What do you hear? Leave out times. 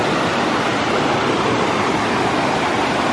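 Shallow river rushing over rocks and through small rapids: a steady, even roar of white water.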